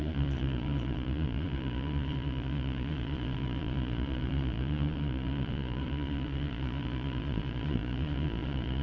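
Fishing vessel's engine running, a steady low drone with a faint steady whine above it.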